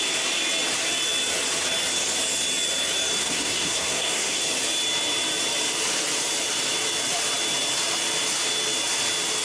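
Steady hiss of escaping steam from the NSW D59-class steam locomotive 5917, with a thin high whistling tone held all through and no exhaust beats.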